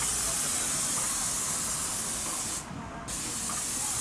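Airless spray gun with a 410 tip, fed by a Graco UltraMax II 695 pump, hissing steadily as it atomises paint under high pressure. The hiss breaks off briefly about three seconds in, then starts again.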